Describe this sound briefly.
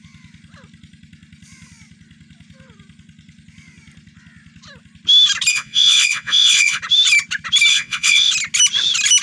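A male and female grey francolin calling as a pair.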